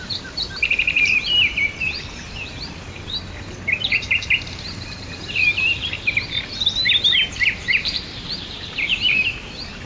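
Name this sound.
bird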